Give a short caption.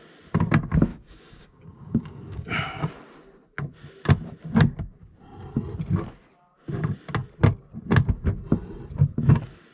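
Metal clinks and knocks of a wrench turning an old modulating furnace gas valve loose on its gas pipe and handling the removed valve, with heavy breathing and grunts of effort.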